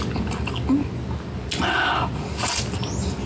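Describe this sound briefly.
Close-miked eating sounds of a person eating spaghetti: chewing, wet mouth clicks and smacks scattered throughout.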